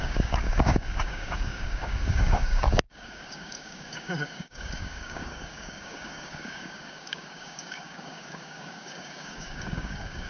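Wind buffeting the camera's waterproof housing: a loud low rumble for about three seconds that drops off suddenly to a faint steady hiss.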